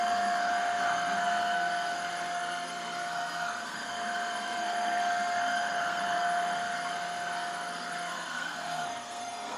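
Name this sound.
vacuum cleaner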